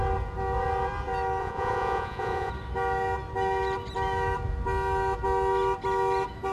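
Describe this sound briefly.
Vehicle horns sounding a chord of two pitches over the rumble of traffic.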